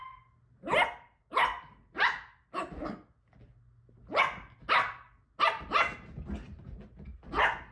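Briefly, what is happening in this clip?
Small dog barking in play, about a dozen short yaps in irregular bunches, the last one lower and weaker.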